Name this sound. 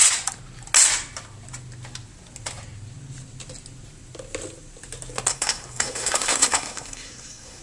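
toy gun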